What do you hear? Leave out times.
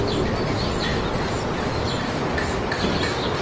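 Small birds chirping here and there, faint short calls over a steady outdoor background hiss.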